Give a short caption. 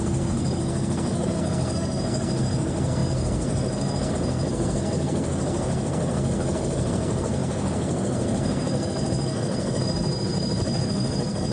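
Bell 206B3 JetRanger helicopter running on the ground, heard from inside the doorless cabin: a steady loud rotor wash and turbine whine from its Allison 250 turboshaft.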